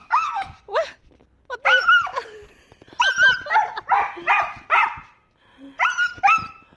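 Siberian husky barking and yowling in about a dozen short calls that rise and fall in pitch, with brief pauses between them: an angry, frustrated husky that cannot find its way out of the enclosure.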